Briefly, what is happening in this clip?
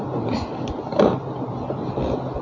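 Hand screwdriver tightening the screws that fix the metal mounting plate to the underside of a moulded bar-stool seat.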